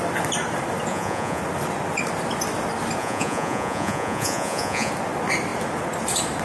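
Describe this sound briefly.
Steady background noise of an outdoor basketball game, broken by a few short, sharp sounds from play on the court.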